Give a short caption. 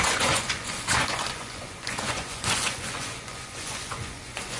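A German Shorthaired Pointer crinkling and tearing clear plastic wrapping off a plush toy with its mouth, in irregular rustling bursts.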